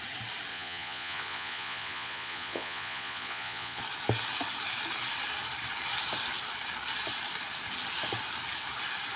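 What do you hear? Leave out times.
Oil sizzling steadily as texturized vegetable protein fries in a pan with garlic and onion. Scattered clicks and a few louder taps come from a plastic rice paddle stirring and scraping against the pan.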